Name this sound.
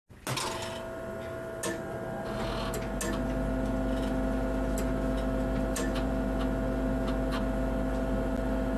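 machine hum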